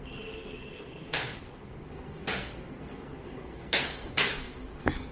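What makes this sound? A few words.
knock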